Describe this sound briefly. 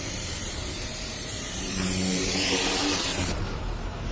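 Pressure washer running during a car wash: a steady motor hum under the hiss of the water jet spraying onto the car.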